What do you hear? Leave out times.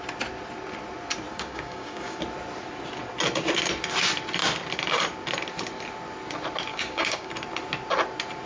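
Irregular clicks, taps and rattles of the circular saw's base plate and the track saw guide plate's clamps as they are fitted and secured by hand, in clusters with short pauses between.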